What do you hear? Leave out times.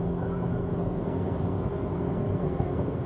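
Tobu 8000 series electric commuter train heard from aboard its MoHa 8850 motor car: steady running rumble with a motor whine that slowly rises in pitch as the train gathers speed.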